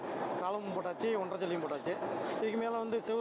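People talking, with a few short clicks.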